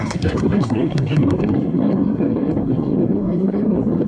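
Wind buffeting the camera microphone in a steady low rumble, with scattered short clicks and voices of players and onlookers in the background, clearest in the first second or so.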